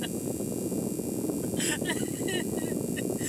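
Steady low rumble inside a vehicle's cab, the sound of the vehicle running, with a few soft short clicks and a brief faint voice sound over it.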